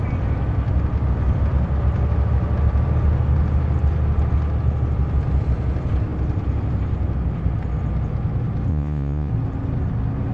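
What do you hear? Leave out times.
Isuzu U-LV324K city bus engine running hard at high revs, recorded aboard.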